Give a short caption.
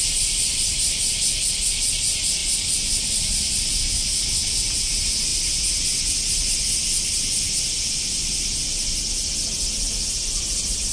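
Cicada chorus: a loud, steady, shrill buzzing hiss with a fast pulse running through it.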